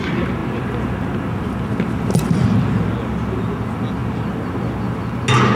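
A single sharp thump of a kicker's foot striking a football off a kicking tee on a field goal attempt, about two seconds in. A shorter, softer noisy sound follows about three seconds later.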